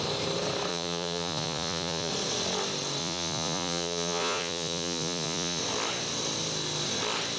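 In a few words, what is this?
motorcycle engine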